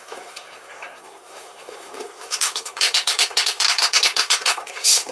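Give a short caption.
Laminate flooring planks being knocked into place with a hammer: scattered sharp taps.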